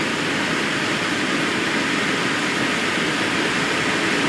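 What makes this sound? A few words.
firework fountain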